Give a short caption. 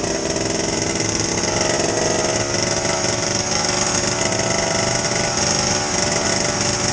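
Ski-Doo snowmobile engine running while the sled travels along a trail.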